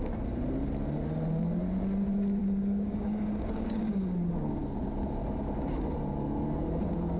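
Rally car engine and drivetrain pulling along a gravel stage, its pitch rising for a few seconds and then dropping about four seconds in before running steady. The first subtle bad noises from the differential's failing pinion gear, which is starting to shear its teeth, begin here.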